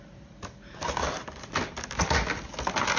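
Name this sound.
plastic packaging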